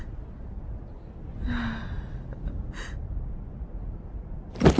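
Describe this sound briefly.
A young woman sobbing.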